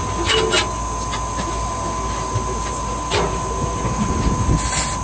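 A few sharp metallic clicks, two close together and one more a few seconds later, from the steel firebox door hardware of a vertical smoker being worked by hand. Under them a steady shop hum with a thin steady tone, and a short hiss near the end.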